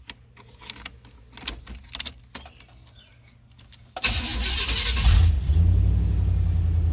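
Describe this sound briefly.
Key clicking and rattling in a freshly replaced ignition lock cylinder.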